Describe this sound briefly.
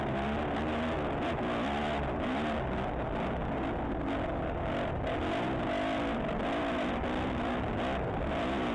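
Enduro motorcycle engine revving up and down continuously as the bike is ridden along a dirt trail, loud on the onboard camera's microphone.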